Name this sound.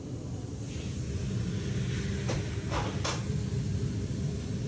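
griddle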